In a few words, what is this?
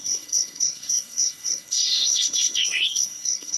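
cisticola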